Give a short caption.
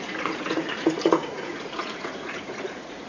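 Water poured from a glass measuring cup into a plastic spray bottle, trickling and splashing into the narrow neck as the bottle fills.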